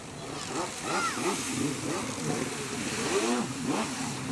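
Stand-up jet ski engine revving up and down over and over as the throttle is worked, with the hiss of spray from the hull.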